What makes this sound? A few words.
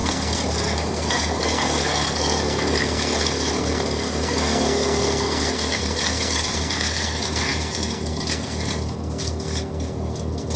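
wood chipper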